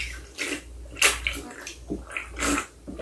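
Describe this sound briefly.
Mouth sounds of eating and drinking.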